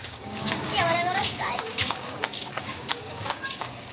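Voices in the street, with a high voice calling out about a second in, over the slap of flip-flop footsteps on concrete.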